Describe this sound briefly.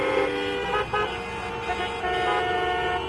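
Many vehicle horns honking at once in jammed traffic, overlapping blasts at several different pitches.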